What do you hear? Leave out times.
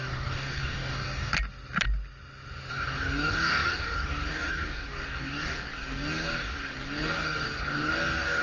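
Ski-Doo Expedition Sport's 550F fan-cooled two-stroke twin engine running as the snowmobile is ridden, its pitch rising and falling again and again with the throttle.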